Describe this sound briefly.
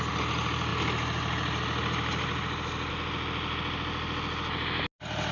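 John Deere 5103's three-cylinder diesel engine running steadily under load as it pulls and drives a round baler through loose straw, with the baler's machinery running alongside.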